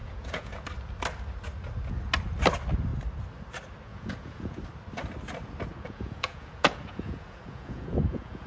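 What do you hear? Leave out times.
Skateboard rolling on skatepark concrete, its wheels giving a steady low rumble, broken by many sharp clacks of the board striking the ground.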